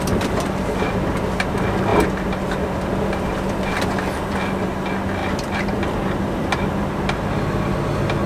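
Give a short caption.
Volvo FH lorry's diesel engine running steadily at low speed, heard from inside the cab, with scattered knocks and rattles as the heavily loaded truck bumps along a rough lane.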